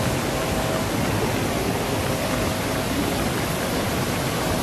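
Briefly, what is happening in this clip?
Steady rushing splash of water from a pool fountain, with a faint hum that comes and goes behind it.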